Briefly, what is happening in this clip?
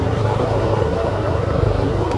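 Sport motorcycle engine running at a steady, even pitch while the bike cruises, under a steady hiss of wind and road noise.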